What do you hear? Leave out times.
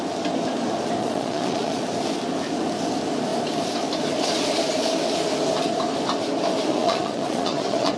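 Commercial high-pressure gas wok burner running at full flame while shrimp in sauce sizzle and bubble in a carbon-steel wok, with scattered small pops and clicks.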